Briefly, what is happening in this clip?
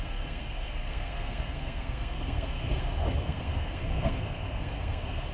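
Passenger train running along the track: a steady low rumble of the carriage, with the wheels clicking over rail joints now and then.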